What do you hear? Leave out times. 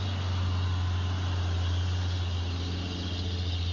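Old Bedford truck's engine running steadily at close range, a continuous low hum with a steady hiss over it.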